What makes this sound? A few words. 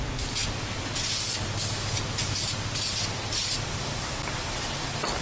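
spray paint can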